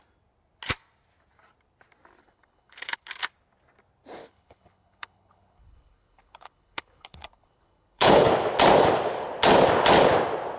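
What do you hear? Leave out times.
Springfield Armory M1A Scout Squad .308 rifle: light clicks and clacks of a magazine being seated and the rifle readied.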